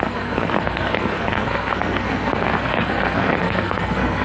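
Steady hiss and irregular crackling pops of a worn 1930s optical film soundtrack, over a low steady hum.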